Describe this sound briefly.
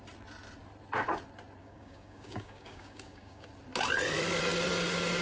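A sharp knock.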